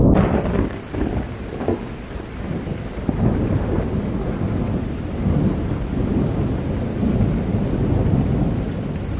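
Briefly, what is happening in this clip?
Thunderstorm.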